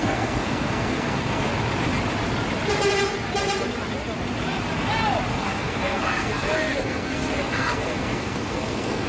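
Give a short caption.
Intercity bus engine running as the bus pulls in.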